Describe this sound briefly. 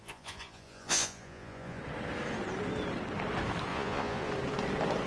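A couple of sharp metallic clanks.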